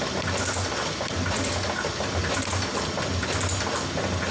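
South Bend metal shaper running, its ram stroking back and forth as it takes a roughing cut on an aluminum casting. A low drone pulses about twice a second, with sharp ticks from the cut and the chips.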